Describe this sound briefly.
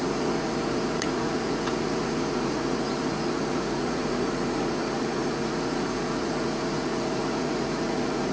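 Acoustic Research AR-10π loudspeaker giving off its unwanted 'wu' noise: a steady hum of several tones over an even hiss.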